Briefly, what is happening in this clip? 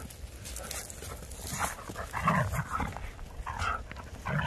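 A Keeshond and a Greyhound playing tug-of-war over a rope tug toy.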